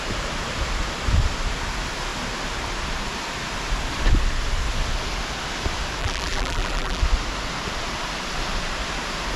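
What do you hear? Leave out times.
Steady rush of falling and flowing water from a waterfall.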